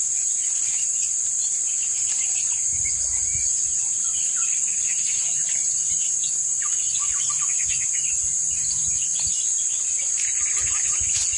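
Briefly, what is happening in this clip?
Steady high-pitched chorus of insects.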